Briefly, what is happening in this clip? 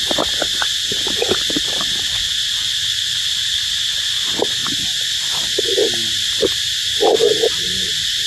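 Steady high-pitched drone of insects, with scattered crackles and clicks of dry leaf litter and a mango being handled and bitten by a young monkey.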